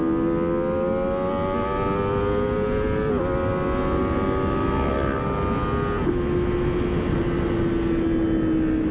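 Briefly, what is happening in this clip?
Kawasaki ZX-25R 250 cc inline-four engine under way at high revs, heard from the rider's seat with wind rush.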